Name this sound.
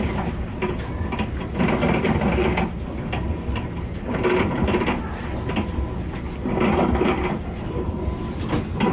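washing machine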